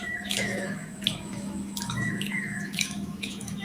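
Close, wet eating sounds: fingers mixing fish and rice in a steel plate, with chewing and mouth smacks as short clicks, over a faint steady low hum.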